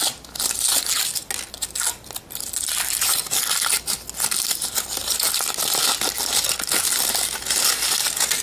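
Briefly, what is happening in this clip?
Foil wrapper of a Kinder Surprise chocolate egg being peeled and crinkled off by hand.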